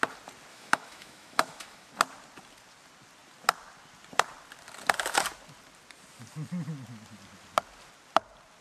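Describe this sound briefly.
Axe chopping into a split oak plank.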